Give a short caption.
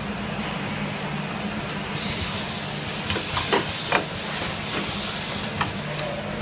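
Automatic paper-towel band saw and plastic-bag packing machine running: a steady low motor hum under a hiss.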